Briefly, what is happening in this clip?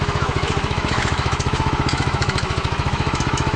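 MTZ-09N walk-behind tractor's air-cooled single-cylinder petrol engine running steadily as the tractor drives along a grassy track, heard close up from the operator's position.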